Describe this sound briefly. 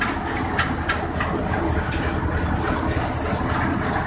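A groundnut multicrop thresher running steadily, with a low mechanical rumble and hiss.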